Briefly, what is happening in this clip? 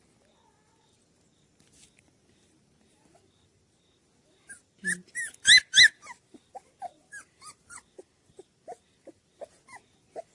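Puppies yelping and whimpering while play-wrestling.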